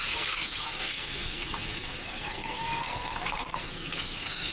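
Coconut milk pouring in a thin stream into a hot kadai of fried spice paste; the hiss of sizzling oil is loud at first and dies down over about two seconds as the liquid covers the oil, leaving the quieter trickle of the pour.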